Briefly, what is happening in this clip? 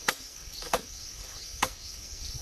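Firewood being chopped and split: about ten sharp chopping strikes into wood at uneven intervals. A steady pulsing chorus of insects, like crickets, runs behind them.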